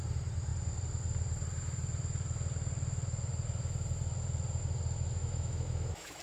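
Insects shrilling with a steady high tone over a louder, steady low rumble. The rumble cuts off abruptly near the end.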